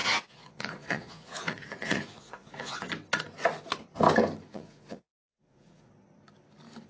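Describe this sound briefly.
Rapid back-and-forth strokes of a hand tool working the edge of a thin piece clamped in a bench vise.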